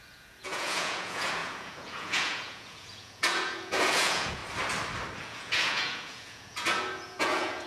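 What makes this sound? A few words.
hammering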